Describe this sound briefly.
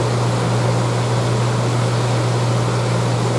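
Steady low hum over a constant rushing water noise, the sound of a fish tank's pump and aeration running.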